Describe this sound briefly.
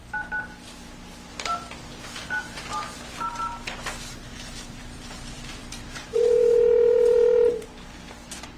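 Telephone speakerphone being dialed.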